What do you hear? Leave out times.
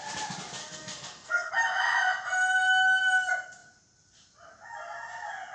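Rooster crowing several times in a row.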